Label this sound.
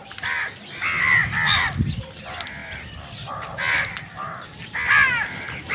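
crow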